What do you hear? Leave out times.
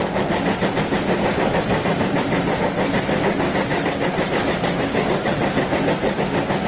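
A train running, a steady loud sound with a fast, even beat.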